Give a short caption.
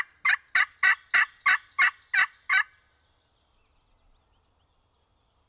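Hen turkey calling worked on a friction pot call with a striker.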